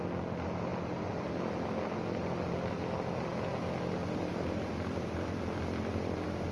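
Steady, loud rushing noise like fans running, with a low steady hum beneath it.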